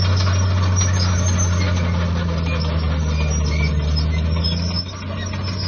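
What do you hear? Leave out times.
Heavy diesel engines of earthmoving machinery running steadily under load.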